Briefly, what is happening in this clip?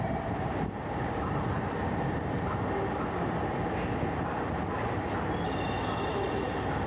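A JR West KiHa 121 single-car diesel railcar drawing slowly into the station, its diesel engine and wheels giving a steady rumble.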